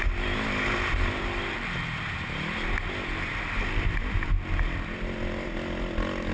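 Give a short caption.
Racing quad's engine heard from the rider's helmet, revving hard and dropping back again and again as it accelerates and shifts around the track, with knocks and rattles as it runs over rough ground.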